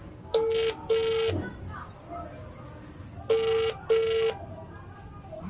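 Mobile phone ringback tone on an outgoing call, heard through the phone's speaker: two double rings about three seconds apart, each a pair of short beeps at one steady pitch. It is the signal that the other phone is ringing and the call has not yet been answered.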